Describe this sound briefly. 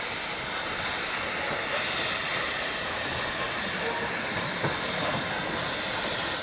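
Steam locomotive working.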